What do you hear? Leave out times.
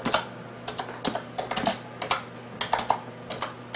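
Typing on a computer keyboard: irregular key clicks.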